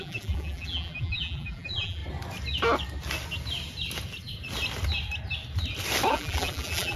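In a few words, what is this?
chickens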